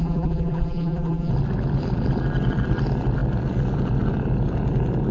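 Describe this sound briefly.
Experimental electroacoustic drone: a dense, steady low rumble.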